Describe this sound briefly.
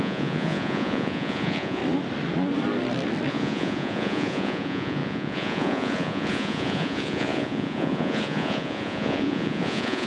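Several motocross bikes' engines revving up and down, overlapping one another as they ride the track, the pitch rising and falling continuously with throttle and gear changes.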